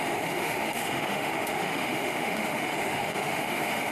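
A pot of oyster mushrooms and noodles cooking on a stove: a steady boiling, hissing noise with a few faint ticks.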